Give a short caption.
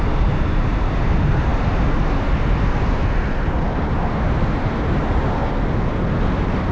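A car on the move: steady engine and road rumble.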